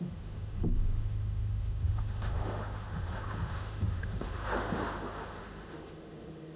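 A low rumble through a fibreglass bass boat's hull starts abruptly about half a second in and fades near the end. Over it there is a sharp knock on the deck early on and a stretch of scuffing and tapping in the middle as a dog gets up and moves about on the deck.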